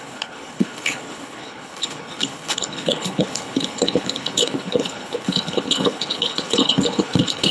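Stirring a small beaker of warm juice with sugar and gelatin: quick, irregular clicks and ticks of the stirring utensil against the beaker, sparse at first and growing busier after a couple of seconds. The stirring is to dissolve the sugar crystals and gelatin.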